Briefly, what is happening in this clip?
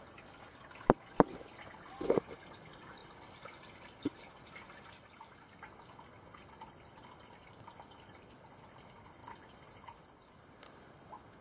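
Water dripping in a timbered mine drainage adit.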